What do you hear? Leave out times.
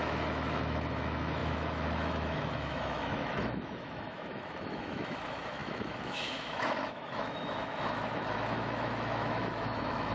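1972 Mack RS785 truck's six-cylinder turbo diesel engine running, its note shifting up and down in steps several times.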